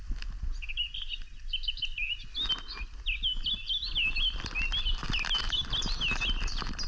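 A songbird sings a long run of quick, high, rising-and-falling notes from about half a second in until near the end. Footsteps on a forest track go on throughout, with a steady low rumble underneath.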